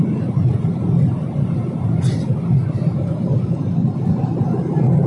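Steady low rumble of an aircraft cabin in flight, with a brief click about two seconds in.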